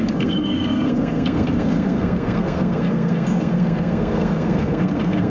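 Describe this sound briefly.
1947 PCC streetcar running along its rails, heard from inside: steady running noise with a low motor and gear hum that shifts in pitch as the car's speed changes.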